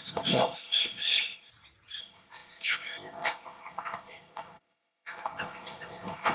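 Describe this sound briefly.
Small birds chirping in quick, high calls.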